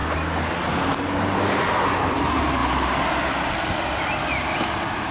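A motor vehicle passing on the road: a low engine hum and tyre noise that swell in the middle and then fade.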